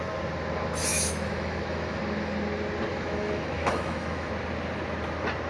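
Wacker Neuson 50Z3 mini excavator's diesel engine running steadily with hydraulic whine as the boom and bucket move. Short high hisses about half a second in and near the end, and a sharp click about three and a half seconds in.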